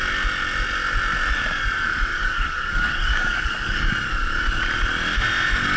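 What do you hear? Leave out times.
Hero Impulse's 150 cc single-cylinder four-stroke engine pulling hard on a dirt track, its revs rising and falling several times with throttle and gear changes over a constant low rumble.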